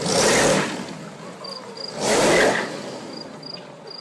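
Rat-rod hot rod's engine accelerating hard in two loud bursts about two seconds apart, each dying back as the car pulls away.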